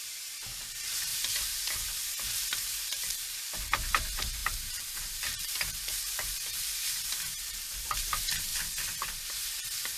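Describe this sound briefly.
A hash of sausage, eggs, shallot and brook trout frying with a steady sizzle in a nonstick pan on a portable camp stove.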